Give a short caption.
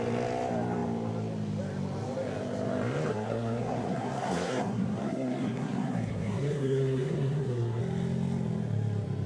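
Dirt bike engine revving up and falling back over and over as the motorcycle accelerates down the straights and shuts off into the turns of a dirt track.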